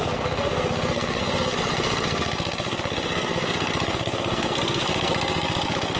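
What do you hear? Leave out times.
Single-cylinder diesel engine of a two-wheel walking tractor running steadily under load as its cage wheels churn through flooded paddy mud.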